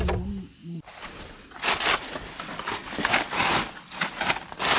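Footsteps rustling and crunching through forest-floor litter, starting about two seconds in, as irregular crackles. Behind them a steady high-pitched insect drone.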